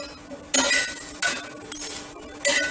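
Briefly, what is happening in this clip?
A flat spatula clinks and scrapes against a black iron tawa as it presses and turns a ragi chapati.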